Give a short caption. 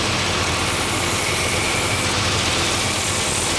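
Last-making belt sander running with a coarse 24-grit, 3-inch belt, grinding the heel seat of a wooden shoe last.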